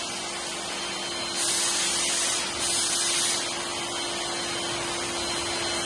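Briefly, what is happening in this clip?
Sippon BJC2021 wet-and-dry steam vacuum cleaner running steadily with a constant motor whine as its floor nozzle is pushed over concrete.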